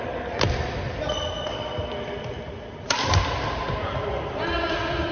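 Badminton rally on a wooden sports-hall floor: a few sharp racket strikes on the shuttlecock about two to three seconds apart, with sneakers squeaking and feet thudding on the floor between shots.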